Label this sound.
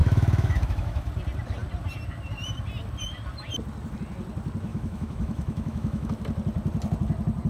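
engine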